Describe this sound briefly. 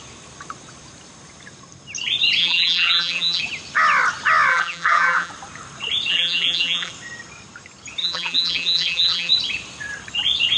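Wild birds singing and calling.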